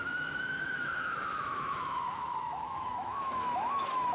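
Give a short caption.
Emergency vehicle siren on a slow wail.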